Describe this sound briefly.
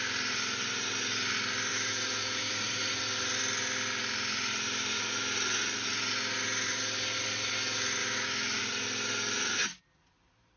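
Power drill spinning a sharpening-stone attachment against the edge of a lawnmower blade: a steady motor hum with a grinding hiss as the stone is worked back and forth along the edge.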